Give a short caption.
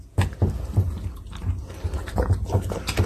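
Small dogs crunching and chewing hard treat cookies fed by hand: a quick run of sharp, crisp crunches with wet mouth sounds.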